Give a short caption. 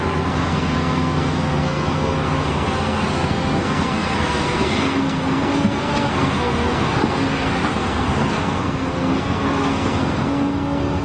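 Komatsu PC800LC hydraulic excavator working through a loading cycle, its diesel engine running steadily under load, the note shifting as it digs, swings and dumps into an articulated dump truck.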